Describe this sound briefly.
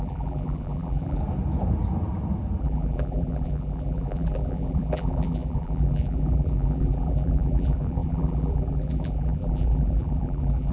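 Steady low rumble of an E6 series Shinkansen running at speed, heard inside the passenger cabin.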